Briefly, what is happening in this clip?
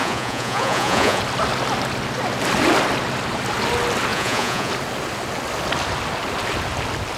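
Sea waves washing onto a beach in repeated surges.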